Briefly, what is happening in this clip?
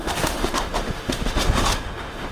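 Mountain bike rattling and clattering over a rough downhill trail, with dense irregular knocks from the frame and chain. A low rumble of wind buffets the microphone underneath.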